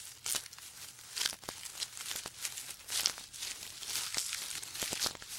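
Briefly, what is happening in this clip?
Giraffe browsing on a leafy tree: irregular rustling, crackling and tearing as leaves and twigs are stripped from the branches, with a few sharper snaps.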